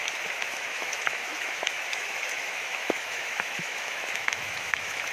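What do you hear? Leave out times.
Heavy tropical rain falling on a river's surface: a steady hiss with many sharp drop impacts scattered throughout.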